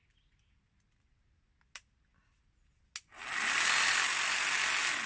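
Two sharp clicks, then a cordless jigsaw starts and runs loudly and steadily for about two seconds before stopping near the end.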